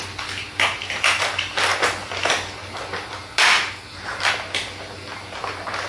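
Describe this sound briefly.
Large plastic Lego-type building blocks clicking and clacking as they are pressed onto studs and picked from a pile.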